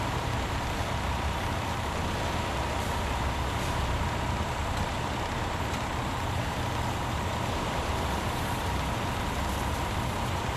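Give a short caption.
Cleaning truck's engine running steadily while its hose sprays water, a low rumble under a constant hiss.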